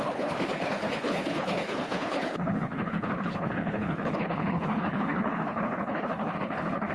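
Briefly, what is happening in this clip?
Steam locomotive exhaust beating from the chimney as it works hard hauling a loaded ore train, with the rumble of the wagons on the rails.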